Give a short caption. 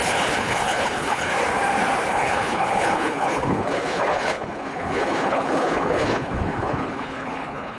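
Electric passenger trains running through a station: steady wheel-on-rail noise with clickety-clack, across several passes joined by abrupt cuts.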